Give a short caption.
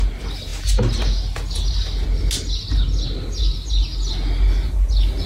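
Small birds chirping in quick repeated bursts against steady rainfall, with a few sharp ticks from drops and a low rumble underneath.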